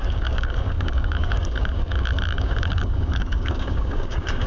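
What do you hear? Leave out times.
Ride noise inside the enclosed fairing of a pedal-powered racing velomobile at speed: a heavy, steady rumble of wind and tyres on the track, with constant rattling and clicking throughout.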